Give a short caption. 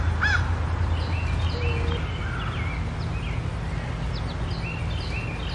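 Birds calling.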